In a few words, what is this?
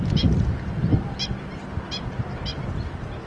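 stilt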